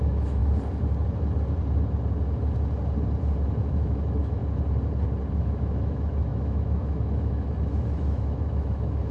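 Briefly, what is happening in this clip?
Caterpillar C13 ACERT inline-six diesel of a NABI 40-SFW transit bus running steadily, heard from inside the bus.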